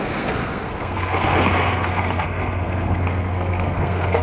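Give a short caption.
Ocean water washing and splashing right around a surfer in small surf, with wind buffeting the microphone.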